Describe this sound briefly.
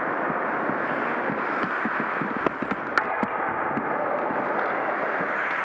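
Ice hockey play on a rink: a steady wash of skates scraping the ice, broken by a few sharp clacks of sticks and puck.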